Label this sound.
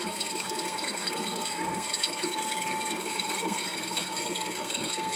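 wood lathe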